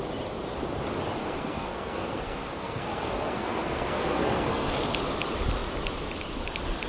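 Surf washing up on a beach with wind buffeting the microphone, swelling a little about halfway through. A few faint high ticks come in the second half.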